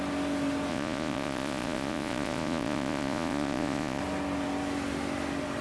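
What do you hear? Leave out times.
Boat motor running steadily underway, a constant hum over a steady rushing noise of wind and water.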